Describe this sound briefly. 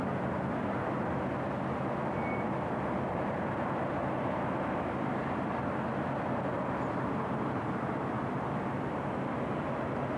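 Double-stack container train's well cars rolling past, a steady noise of steel wheels on the rails with a constant low hum underneath.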